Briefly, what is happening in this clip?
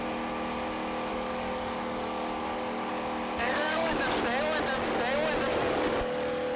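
V8 stock car engine heard from inside the cabin, running hard at a steady pitch as the car laps the oval.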